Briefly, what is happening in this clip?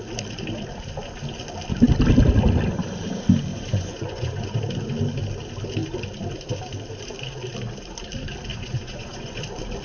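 Underwater scuba-diving audio: a steady low bubbling hiss, with two louder gushes of exhaled bubbles from a diver's regulator.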